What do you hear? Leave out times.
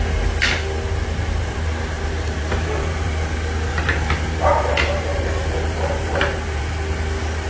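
Sharp knocks and clicks of wooden rocking-horse parts, screws and tools being handled and set down on a hard floor during assembly, about five of them spread through, over a steady low hum.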